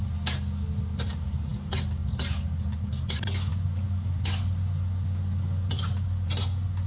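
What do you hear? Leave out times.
Spatula knocking and scraping against a metal wok while stir-frying bean sprouts and tofu, in irregular sharp clacks, over a steady low hum.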